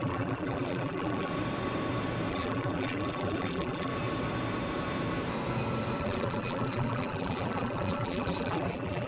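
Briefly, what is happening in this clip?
Automatic roll winder running, winding plastic film onto a core: a steady mechanical hum with hiss and several steady whining tones.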